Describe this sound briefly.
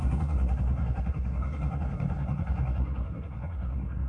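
Film soundtrack of a Navy Seahawk helicopter coming down to land close by: fast rotor chop over a deep rumble, played through home theatre speakers with a subwoofer.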